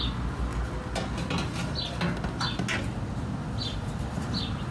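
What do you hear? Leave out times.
Light knocks and clinks of a glass baking dish being set down inside a solar oven's metal box.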